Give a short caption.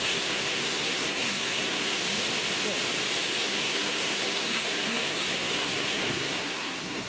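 Fireworks ground fountains spraying sparks.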